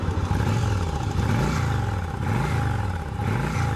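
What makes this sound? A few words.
motorcycle engine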